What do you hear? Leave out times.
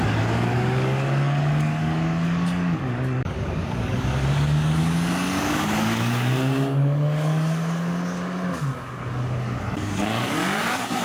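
Several sports cars accelerating hard past one after another, each engine revving up through the gears with a rising pitch that drops at every upshift.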